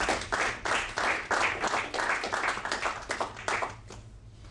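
A small group applauding: separate claps run together for about four seconds, then stop.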